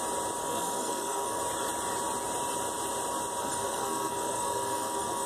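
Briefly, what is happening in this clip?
Steady machine-like hum with a constant high tone running underneath, unchanging throughout.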